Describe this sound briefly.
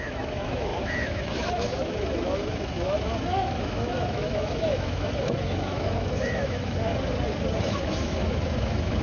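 Busy roadside ambience: a steady low rumble of passing or idling vehicles under continuous background chatter, with a few sharp knocks of a knife on a wooden cutting table as tuna is cut.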